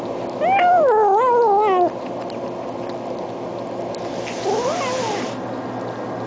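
Domestic cat meowing twice: a long, loud meow with a wavering, falling pitch about half a second in, then a shorter, quieter meow that rises and falls about four and a half seconds in.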